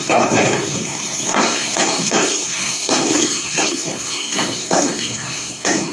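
Chopped tomatoes and onions sizzling in sesame oil in a frying pan, stirred with a steel spoon that clinks and scrapes against the pan about eight times.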